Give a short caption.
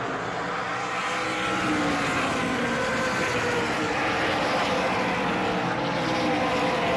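A pack of Super Late Model race cars with V8 engines passing the grandstand.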